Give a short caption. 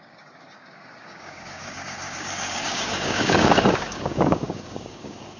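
A heavy goods truck approaching along the road and passing close by.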